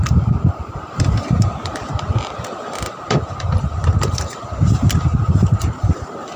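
Wind buffeting the microphone in uneven gusts, with a faint steady whine and a few light clicks.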